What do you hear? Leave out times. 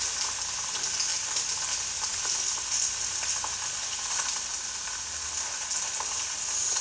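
Egg frying in a pan on the stove.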